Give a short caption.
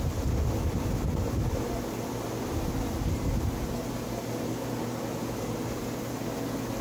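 Steady low rumble and hum of a reef aquarium's pumps and water circulation.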